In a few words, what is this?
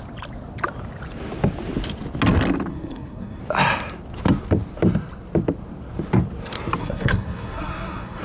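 kayak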